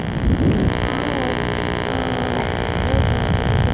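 A steady electrical hum of many even tones, with a low, uneven rumble of wind buffeting the camcorder microphone on an open rooftop. The rumble swells about half a second in and again near the end.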